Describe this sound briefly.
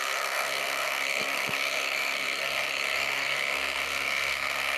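SKIL PowerCore 20 cordless impact driver hammering 5-inch power lag screws into a wooden timber through a 5/8 socket, a steady rapid hammering.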